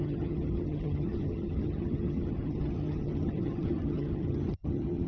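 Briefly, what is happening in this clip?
Steady low rumble inside a parked airliner's cabin while it is being deiced.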